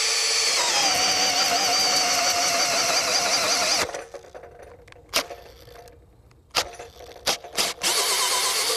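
Makita 40V XGT GPH01 brushless drill in its low speed driving a 3 5/8 inch self-feed bore bit into wet timber: the motor whine drops in pitch about a second in as the bit bites and loads it down, then stops about four seconds in. Several sharp knocks follow, and the drill runs again briefly near the end.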